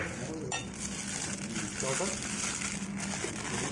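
A plastic spoon stirring and turning chopped lemongrass and pieces of meat in a metal pot, a steady rustling and scraping, with one sharp knock of the spoon about three-quarters of a second in.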